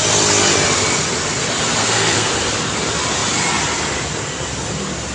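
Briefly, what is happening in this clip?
Road traffic passing on a city street, mostly motorcycles with some cars.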